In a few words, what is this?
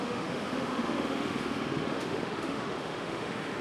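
ambient noise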